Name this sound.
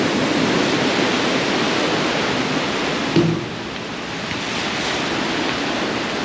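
ocean waves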